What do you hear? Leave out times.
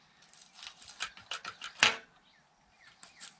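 Needle-nose pliers gripping and working a rusty cotter pin out of a mast spreader fitting: irregular metallic clicks and scrapes, with a few louder clicks.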